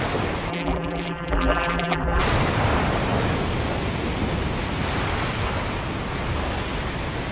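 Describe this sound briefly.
Thunderstorm.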